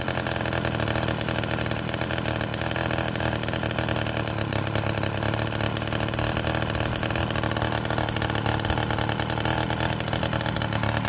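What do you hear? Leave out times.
49cc gasoline bicycle engine idling steadily while its idle speed screw is turned out to bring the idle down.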